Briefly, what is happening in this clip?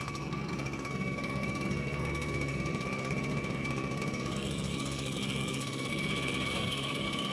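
ベビット T40B two-stroke water-cooled gasoline engine for a radio-controlled boat, running on a test stand after repair.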